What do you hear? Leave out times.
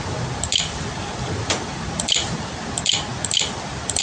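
Computer mouse button clicking about a dozen times at uneven intervals.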